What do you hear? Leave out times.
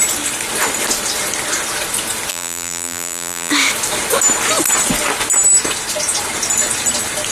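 German Shepherd puppy and small dog scuffling in play.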